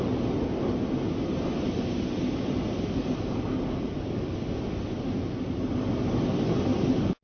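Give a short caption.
Steady low rushing rumble of wind, the sound of flight through the clouds.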